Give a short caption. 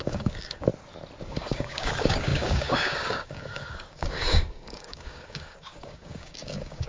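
A bass being fought from a kayak on a frog rod and baitcasting reel: irregular knocks and clatter of gear against the hull over splashing water.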